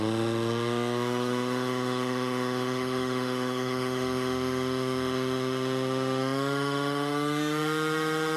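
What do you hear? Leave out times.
Portable fire pump engine running hard under load, pumping water through the hoses to the nozzles.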